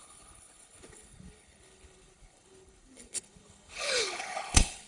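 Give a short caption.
Vinegar poured from a plastic bottle onto baking soda in a model volcano, the mixture fizzing as it foams.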